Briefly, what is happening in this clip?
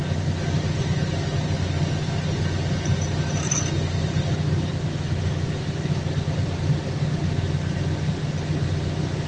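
Steady low machine hum, unbroken and even, from running machinery.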